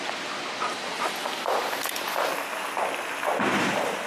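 Light, irregular taps and scuffs of an Airedale terrier's paws as she runs on a rubber mat floor during a game of fetch, with a louder short thump or scuff about three and a half seconds in.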